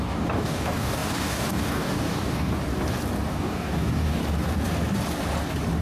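A river boat under way: its engine running with a steady low drone, water rushing along the hull, and wind buffeting the microphone.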